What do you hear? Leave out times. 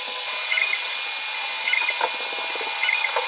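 Voxelab Proxima resin 3D printer starting its print.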